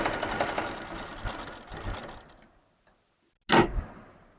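Zig-zag sewing machine stitching with a fast, even clatter that slows and stops about two seconds in. It is test-stitching with the thread-tension spring tightened to cure loose, looped zig-zag stitches. Near the end comes a single sharp knock.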